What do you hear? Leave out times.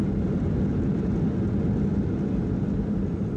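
Cabin noise of a Boeing 737-700 landing.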